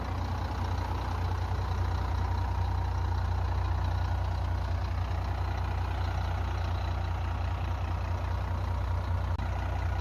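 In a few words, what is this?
bus engine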